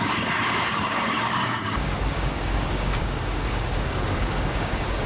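A heavy military truck's diesel engine works hard as the truck fords a river. About two seconds in, it cuts to another military truck ploughing through a fast whitewater river: a deep engine rumble under the steady rush of water.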